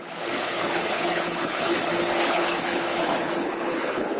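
Vintage farm tractor engine running at a distance, a steady hum that stops near the end, over a rushing noise that swells about halfway through.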